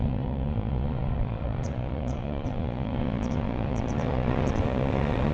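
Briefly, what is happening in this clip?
Boeing 777-200's twin turbofan engines running at taxi idle.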